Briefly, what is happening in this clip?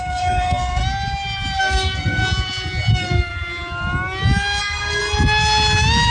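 RC flying wing's motor and propeller whining overhead.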